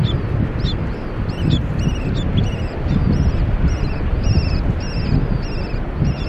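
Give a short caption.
Peruvian terns (gaviotín chico) calling.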